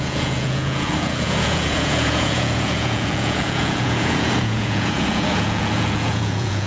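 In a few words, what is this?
engine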